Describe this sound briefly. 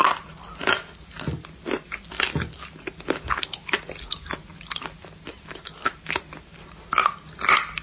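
Close-up crunching and chewing of a piece of chalk in the mouth.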